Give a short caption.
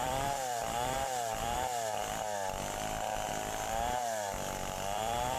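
A Stihl chainsaw runs under load while ripping a log lengthwise.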